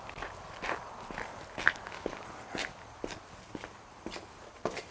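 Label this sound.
footsteps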